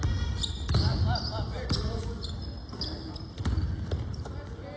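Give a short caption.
Basketball bouncing on a hardwood gym floor during play, with players' footfalls and indistinct shouts from the players.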